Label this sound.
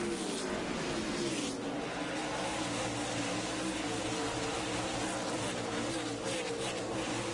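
race car engines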